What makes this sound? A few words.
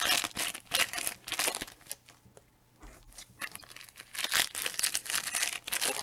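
foil wrapper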